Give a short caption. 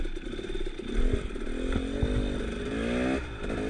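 Dirt bike engine revving up and falling back over and over as the throttle is worked through a rocky trail section. Scattered knocks and clatter from the bike hitting rocks and roots.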